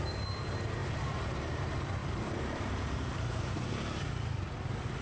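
Small motorbikes and scooters running at low speed close by, a steady low engine rumble.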